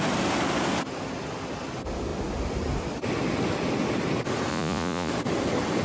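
A fast river rushing through whitewater: a steady, even rush of water, its level shifting slightly every second or so.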